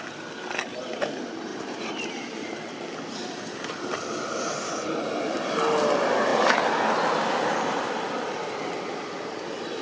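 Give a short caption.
A vehicle passing by.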